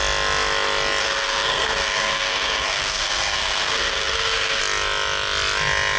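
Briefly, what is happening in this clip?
Electric dog clippers running steadily as they shave through a dog's coat.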